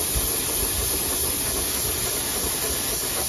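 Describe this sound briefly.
Airbrush spraying paint.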